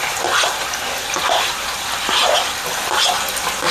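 Chopped garlic sizzling faintly in hot oil in a stainless steel pot, with irregular sharp clicks and taps of a metal spoon scraping the garlic off a plastic bowl and against the pot.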